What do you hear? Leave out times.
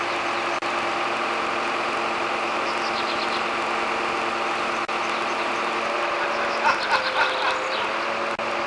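A crane truck's engine runs at a steady pitch while the crane handles a piano on its hook.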